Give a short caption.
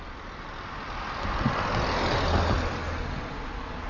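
A road vehicle passing close by.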